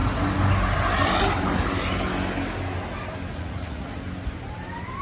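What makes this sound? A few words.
vehicle engine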